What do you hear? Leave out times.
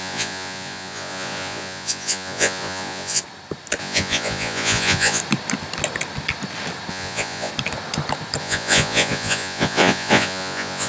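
Typing on a computer keyboard.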